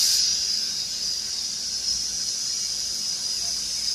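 A man's long, steady 'tss' hiss through the teeth: a singer's warm-up exhale, the air pushed out in one breath until the lungs are empty, growing slowly fainter as the breath runs out.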